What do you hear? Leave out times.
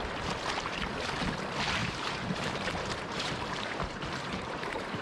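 Choppy river water rushing and splashing around a kayak's hull as it rides a fast, rough current, with wind on the microphone.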